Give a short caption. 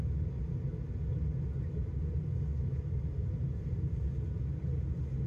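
Steady low rumble inside a vehicle's cabin, the vehicle's engine idling.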